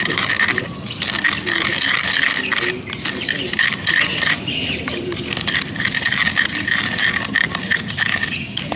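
Wooden pestle grinding and scraping inside a half-coconut-shell bowl, crushing chillies, tomato and spring onion in tamarind sauce. It makes a run of quick, irregular scraping and crushing strokes.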